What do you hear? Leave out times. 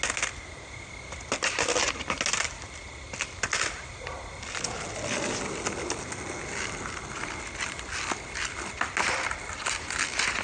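Skateboard on an asphalt path: a string of sharp pops and clacks as the board's tail and deck strike the ground during flatground trick attempts.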